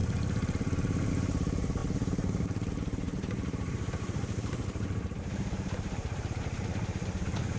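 Motorcycle engine running steadily at low speed on a rough off-road track, its firing pulses dense and even.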